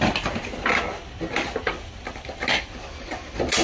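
Plastic toy packaging and action-figure parts being handled: scattered light clicks and rustles, with sharper clicks a little after halfway and near the end.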